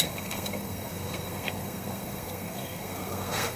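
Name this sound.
recoil starter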